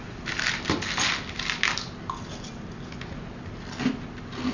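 Soft crunching and crinkling of cereal being eaten from a bowl at a table, a cluster of short crackles in the first two seconds with a light click about a second in, then only a couple of faint ones.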